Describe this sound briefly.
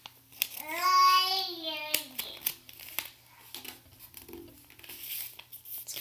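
Sheet of printer paper being folded and creased by hand: soft crinkling rustles and small clicks.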